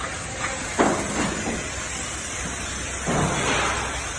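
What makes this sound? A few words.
factory machinery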